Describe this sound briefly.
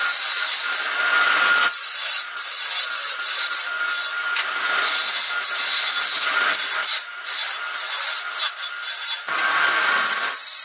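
Hand-held gouge cutting into a spinning wooden blank on a wood lathe: a continuous hissing, scraping cut as shavings peel off, with many short breaks as the tool eases off.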